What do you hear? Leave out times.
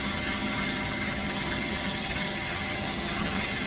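Roomba vacuum (iRobot Create 2) running steadily, its motor and brushes whirring and humming as it sweeps a hardwood floor, with a few brief sharp clicks.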